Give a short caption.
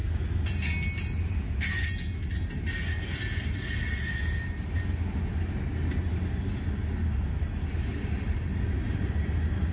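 Freight train cars rolling past: a steady low rumble of wheels on rail, with steel wheels squealing now and then.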